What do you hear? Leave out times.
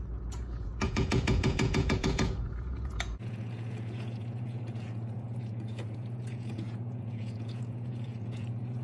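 Silicone spatula scraping thick sauce out of a glass measuring cup over a cast-iron skillet, in several short bursts of rapid, juddering scraping strokes, over a steady low hum.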